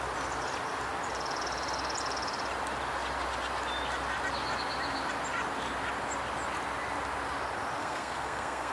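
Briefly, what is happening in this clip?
Wind-blown outdoor ambience: a steady rushing noise.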